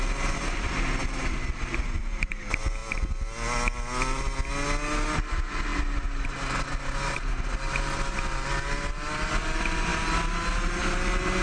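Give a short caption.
Two-stroke racing kart engine heard close up from on board during a lap, its pitch climbing on each straight and falling away into each corner several times.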